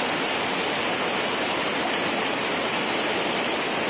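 Shallow river water running steadily over and between rocks.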